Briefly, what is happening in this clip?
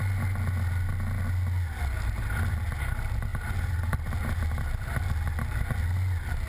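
Off-road vehicle engine running at a steady, wavering drone while driving, mixed with tyre and wind noise.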